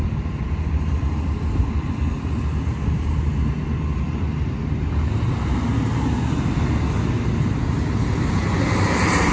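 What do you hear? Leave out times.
Steady low rumble of road traffic.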